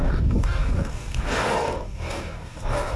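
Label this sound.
breathing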